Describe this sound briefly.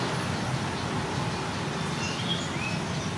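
Street and bird ambience.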